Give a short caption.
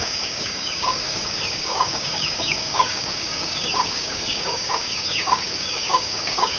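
Chickens calling in short falling chirps and pips over a steady high-pitched drone.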